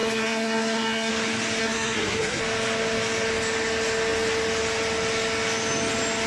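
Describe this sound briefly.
Hydraulic baler's electric motor and hydraulic pump running, a steady hum with a constant whine that does not change in pitch.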